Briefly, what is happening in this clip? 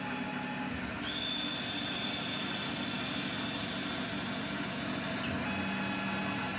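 Tormach 15L Slant Pro CNC lathe running its program and turning a bar, with a steady mechanical running sound.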